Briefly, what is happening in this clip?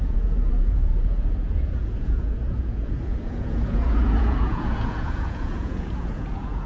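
City street traffic: a steady low rumble of vehicle engines.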